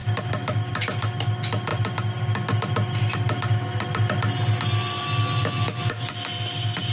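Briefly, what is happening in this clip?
Wooden mallet striking a wood chisel, driving it into dry tree-stump wood to cut a notch.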